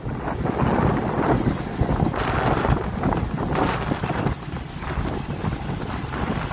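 Wind rushing over the microphone of a camera carried on a moving bicycle, with rolling road and tyre noise and a few brief clicks.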